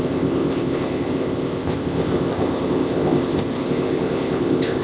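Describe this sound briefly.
Passenger train running at speed, heard from on board: a steady loud rumble of wheels on the rails with scattered clicks over rail joints.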